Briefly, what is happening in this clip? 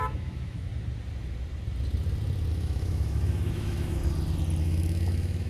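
An engine passing by.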